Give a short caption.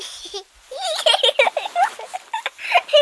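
High-pitched voice sounds.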